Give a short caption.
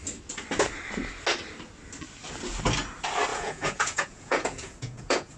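Clicks and knocks as the door of a campervan's Dometic oven is opened and the oven is handled.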